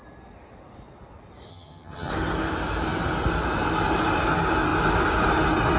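BNSF freight train's diesel locomotives passing close by: a loud, steady rumble with a low engine drone, starting suddenly about one and a half seconds in after a faint stretch.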